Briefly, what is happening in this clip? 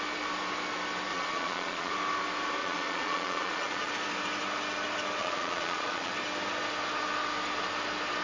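Electrolux Diamond Jubilee (model 1521) canister vacuum running steadily, a rush of air with a steady hum and whine, as its power nozzle is pushed back and forth over carpet.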